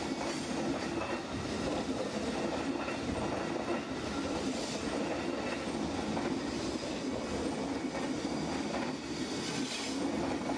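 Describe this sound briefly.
KRL Commuterline electric commuter train running past at close range, its wheels clattering over the rail joints in a steady, loud rumble of rolling stock.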